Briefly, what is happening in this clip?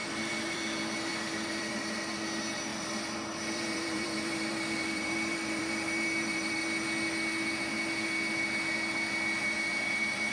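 Laguna bandsaw running and cutting through a thick wooden block.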